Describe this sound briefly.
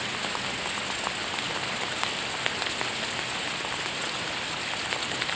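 Pouring rain falling on a lake surface: a steady hiss with many scattered close drop ticks.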